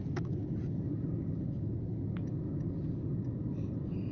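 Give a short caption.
Steady low roar inside a jet airliner's cabin in flight: engine and airflow noise, unchanging throughout.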